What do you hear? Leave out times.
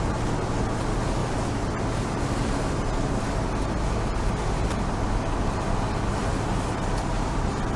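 1970 Chevrolet Monte Carlo's V8 engine running steadily at freeway cruising speed, with wind and tyre noise.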